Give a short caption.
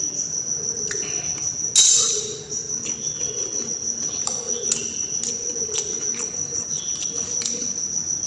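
A steady high-pitched cricket trill, with small scattered clicks from fingers and food on a steel plate.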